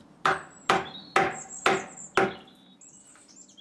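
Mallet knocking wood offcuts tight into the recess of a log carving bench as wedges, five sharp wood knocks about two a second, locking a bowl blank in place. Birds chirp faintly in the background.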